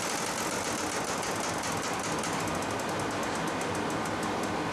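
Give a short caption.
Pneumatic control valves of a robot arm lifting a 5.0 kg load, clicking rapidly with a hiss of air, in four bursts as the arm moves.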